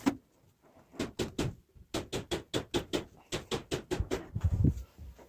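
Dry wood-wool cooler-pad fibres crackling and rustling under pressing hands, in a quick run of crisp crunches about three or four a second, with a dull thump near the end.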